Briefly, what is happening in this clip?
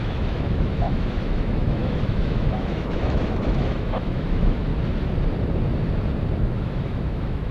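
Airflow buffeting the microphone of a camera flying under a paraglider: a steady, low wind rumble.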